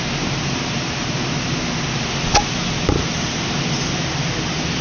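Steady background noise of kitchen ventilation, broken by two sharp clicks about half a second apart near the middle.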